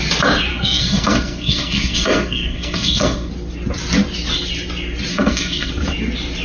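Chef's knife slicing a raw red potato on a plastic cutting board, with a sharp knock as each cut meets the board, about once a second. The knocks are fainter in the second half.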